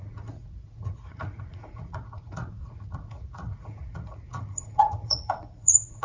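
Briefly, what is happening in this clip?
Screwdriver turning out the screws of a Steinway piano's brass pedal plate: scattered small clicks of the blade and metal screws, with short scrapes as the screws turn, in a few busier bursts.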